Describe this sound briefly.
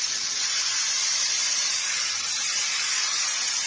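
Laser cutting machine at work: a brief rising tone.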